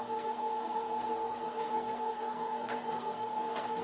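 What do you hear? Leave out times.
A steady machine hum with a few pitches held unchanged, with irregular small clicks and ticks scattered over it.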